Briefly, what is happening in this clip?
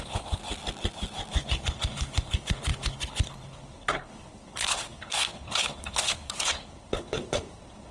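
Mixing cake batter in a glass bowl.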